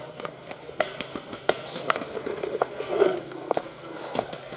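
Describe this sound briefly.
Footsteps on rough ground with rustling, irregular knocks and scuffs of someone moving on foot.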